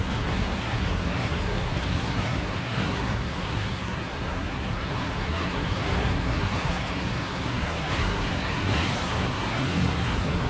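Ocean surf breaking and washing against a rock ledge: a steady rushing of waves that swells and eases, with a low rumble of wind on the microphone.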